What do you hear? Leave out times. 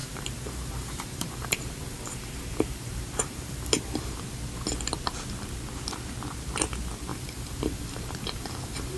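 Biting and chewing an Oreo cookie sandwich with cream filling.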